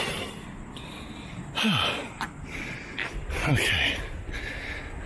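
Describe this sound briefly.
A man breathing hard, puffing from walking up a steep path.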